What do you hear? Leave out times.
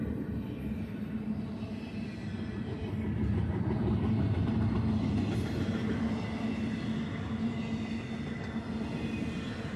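A double-stack intermodal freight train's container cars rolling past. Steel wheels rumble and clack over the rail joints, and the sound swells and eases as the cars go by.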